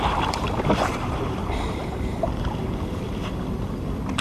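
Choppy water lapping against a small PVC-pipe raft, with wind on the microphone. A single sharp click comes near the end.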